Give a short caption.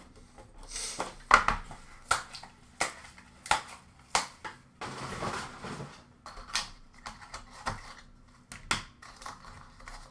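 Hands handling a trading-card box and its packaging: scattered clicks and taps of cardboard and plastic.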